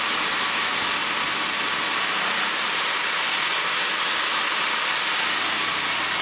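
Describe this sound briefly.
Electric drill motor spinning an end mill in an ER20 collet milling fixture, cutting a slot in aluminium bar: a steady high-pitched whine with the hiss of the cut.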